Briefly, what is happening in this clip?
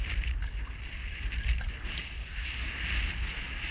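Wind buffeting the microphone with a low rumble, over a steady hiss of water rushing and splashing along a V1 outrigger canoe being paddled into the wind.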